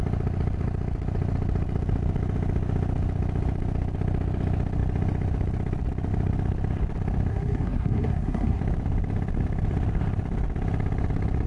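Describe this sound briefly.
Harley-Davidson Softail's V-twin engine running under way with its ignition timing advanced, heard through a microphone inside a Bell Moto 3 helmet.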